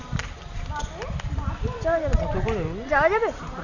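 People talking, with wind rumbling on the microphone underneath.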